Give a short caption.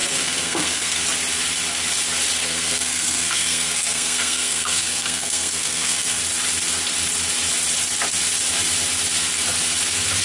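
Donggeurangttaeng (Korean pan-fried patties) sizzling steadily in oil in a frying pan, with a few light clicks.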